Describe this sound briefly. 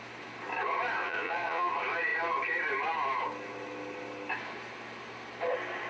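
Other CB operators' voices coming in over a Galaxy Saturn radio's speaker above a steady hiss of static, in two transmissions.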